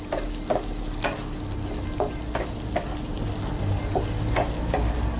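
Beef, garlic and red chilli sizzling in oil in a nonstick pan while a wooden spatula stirs them, with irregular taps and scrapes of the spatula against the pan.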